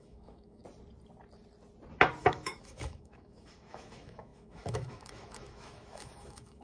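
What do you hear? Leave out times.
Metal utensil clinking and scraping against a ceramic bowl while eating, in scattered short clicks.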